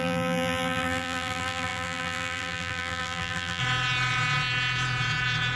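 Snowmobile two-stroke engine running at steady high revs, an even, high-pitched drone.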